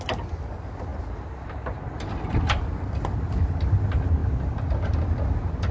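A steady low rumble with scattered light knocks and clicks of parts being handled on a fairground ride's tram frame, the sharpest nearly two and a half seconds in.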